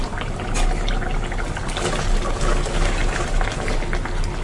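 Thick spiced oil and tamarind masala bubbling with a faint crackle in an aluminium karahi, stirred with a wooden spatula as green chillies are tipped in.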